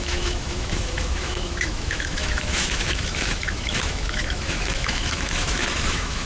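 Irregular crunching and crackling of an animal chewing and rummaging among bones and scraps, many short sharp clicks close to the microphone.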